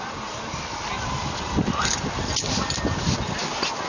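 Outdoor field ambience: wind rumbling on the camera's microphone, with faint distant voices of players calling. A few sharp handling knocks come about two to three seconds in.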